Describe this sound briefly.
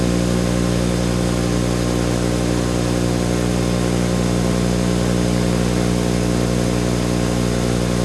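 Steady electrical hum with a stack of low overtones and a faint hiss, with no other sounds: the noise floor under silent home-movie footage.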